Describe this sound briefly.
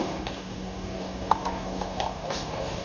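Table tennis ball clicking off paddles and the table.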